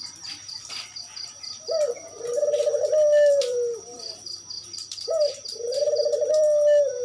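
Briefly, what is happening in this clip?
Ringneck doves (burung puter) cooing.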